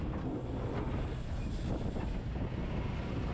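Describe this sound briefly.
Garbrick Merry Mixer scrambler ride running at speed: wind buffets the microphone over a steady low mechanical rumble.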